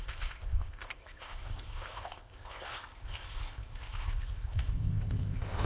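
Wind rumbling on the microphone over shallow surf washing and sloshing at the shoreline, with small splashes, louder over the last couple of seconds.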